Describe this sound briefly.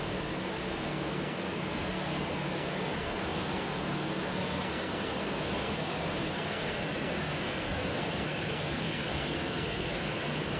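Boeing 737 turbofan engines running at taxi power: a loud, steady jet roar with a faint high whine.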